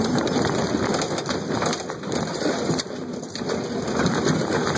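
Cabin noise of a 1995 Jeep Wrangler driving off-road on a dirt track: engine and tyres running over dirt, with many small crackles and knocks from the rough ground.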